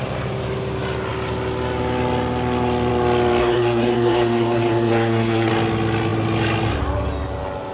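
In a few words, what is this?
propeller airplane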